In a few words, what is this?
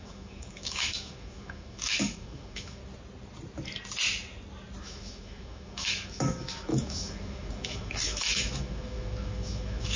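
scissors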